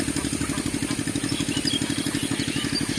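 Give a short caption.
A steady low motor drone with water splashing and sloshing now and then as legs wade through shallow, flooded paddy water.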